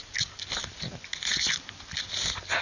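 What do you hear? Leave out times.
Boston terrier biting and tearing at dry twiggy plants: irregular crunching, snapping and rustling of stems and leaves in its mouth.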